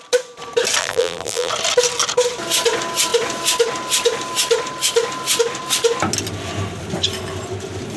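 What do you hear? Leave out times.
Mechanical sounds.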